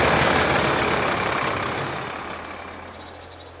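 A Volvo coach driving past close by, its engine and tyre noise loudest in the first second and fading away over about two seconds. A low steady hum remains near the end.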